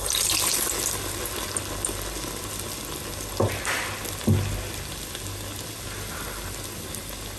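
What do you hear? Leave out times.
Urad dal vada batter dropped into hot oil in a cast iron kadai.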